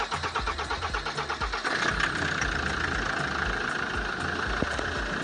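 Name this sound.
car engine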